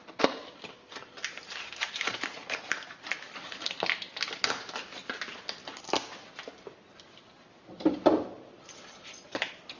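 A new lock cylinder's card-and-plastic packaging being torn open by hand: irregular crinkling and crackling, with a louder tear about eight seconds in.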